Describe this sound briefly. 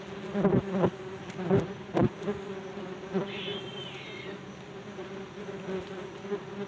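Yellow jackets buzzing around the phone in a steady drone.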